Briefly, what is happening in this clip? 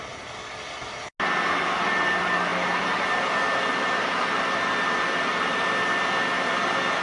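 Oxy-fuel cutting torch on a pattern-tracing track burner hissing steadily as it burns through Hardox plate.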